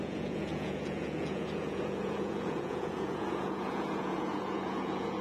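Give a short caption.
Kutch Express passenger coaches rolling past along the platform: a loud, steady rumble of wheels on the rails with a low, even hum.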